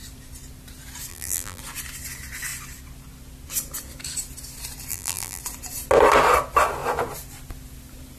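Plastic rubbing, scraping and small clicks from a GoPro Shorty mini extension pole being handled and its tripod legs opened, with a louder clatter of several quick knocks about six seconds in.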